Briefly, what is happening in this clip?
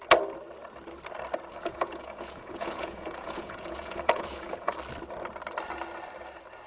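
Mountain bike rolling over dirt singletrack: knobby tyres on the trail and the bike rattling, with frequent small clicks and a few louder knocks over bumps.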